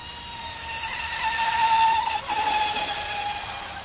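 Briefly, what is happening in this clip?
Electric RC race boat's TP Power 3670 2100 kV brushless motor and propeller running at full speed: a high steady whine over spray hiss.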